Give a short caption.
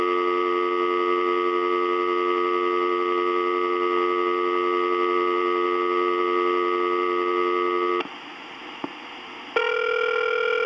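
Answering machine playing back recorded incoming messages from its cassette.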